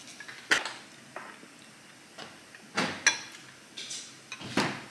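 Chopsticks and tableware clinking and knocking against dishes at the table, a few separate sharp clicks.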